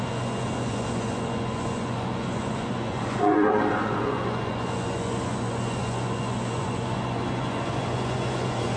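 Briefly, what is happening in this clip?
Osaka Metro subway trains running at station platforms, with abrupt cuts between clips.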